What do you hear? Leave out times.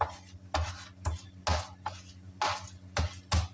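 Kitchen knife chopping garlic and ginger on a plastic cutting board: irregular sharp taps in quick clusters, over a low steady hum.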